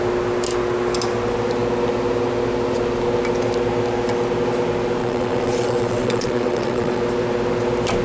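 Steady hum of a large shop fan running, with a few faint metal clicks of hand tools working the throttle linkage on a golf cart carburetor.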